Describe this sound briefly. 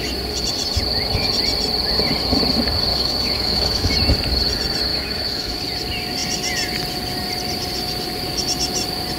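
Insects trilling steadily on one high pitch.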